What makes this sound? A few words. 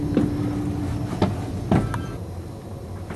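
door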